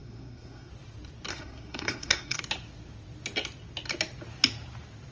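Sunglasses clicking and tapping against an acrylic rotating sunglasses display as they are set in place, with the plastic frames and hinges clicking. The light clicks come in quick clusters from about one and a half seconds in until nearly five seconds in.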